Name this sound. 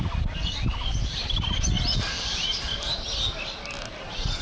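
birds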